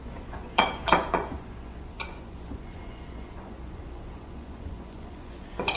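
Knife and fork clinking lightly against the dish as a cooked steak is cut: a few quick clinks about a second in, one near two seconds and another near the end.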